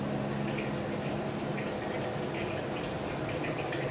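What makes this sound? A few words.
kitchen ambience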